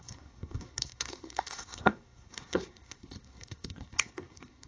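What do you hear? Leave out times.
Plastic case of an iRobot Braava Jet battery pack being pried apart at its seam with fingernails.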